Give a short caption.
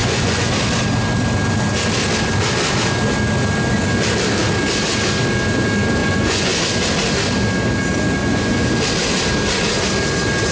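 Freight cars of a long train rolling past close by: steady noise of steel wheels on rail with repeated clicks as wheels cross rail joints, and a faint, thin, steady high tone throughout.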